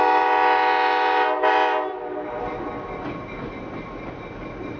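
EMD MRS-1 diesel locomotive's air horn sounding one blast of about two seconds, with a short second sounding near its end, followed by the train's steady rumble.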